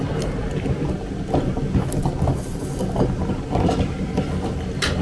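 Can of baked beans heating on a titanium alcohol stove, making a handful of irregular soft thumps and ticks over a low steady rumble.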